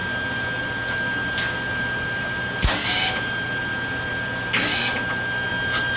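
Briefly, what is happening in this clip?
MIG welder striking a few brief arcs on a steel plate: five short crackling bursts.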